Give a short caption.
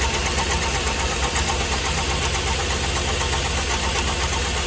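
GM LS V8 idling with its valve cover off, its exposed valvetrain making a pronounced knocking noise. The engine is misfiring on cylinder 7, and the mechanic suspects a cam lobe and roller lifter on that cylinder wiping each other out.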